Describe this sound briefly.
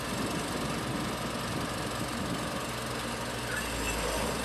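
Claas Tucano 320 combine harvester's engine running.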